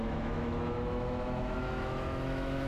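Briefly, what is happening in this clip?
BMW E30 race car's straight-six engine running at high revs under load, heard from inside the stripped cockpit, its pitch climbing slowly and steadily along the straights.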